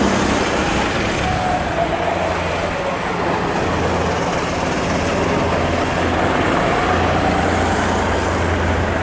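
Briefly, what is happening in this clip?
Go-kart engines running as Sodi RT8 karts lap a wet track, their pitch rising and falling as they pass and accelerate out of the corners.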